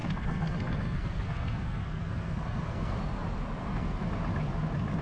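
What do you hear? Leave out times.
Street noise on a moving bicycle-mounted camera: steady low wind rumble on the microphone with road and traffic noise. The level drops and rises abruptly a few times.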